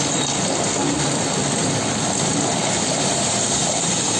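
Milk pouring in a steady thin stream from a plastic jug into a metal kadai of hot gravy, with a faint click near the end.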